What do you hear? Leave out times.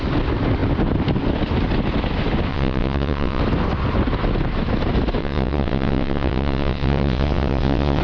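Steady wind rushing over the microphone of a motorcycle at riding speed, about 60 km/h, with the bike's engine and tyre noise underneath.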